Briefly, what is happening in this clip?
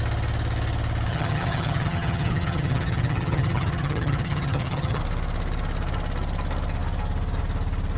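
An engine running steadily at a constant speed, a low, even drone that does not change.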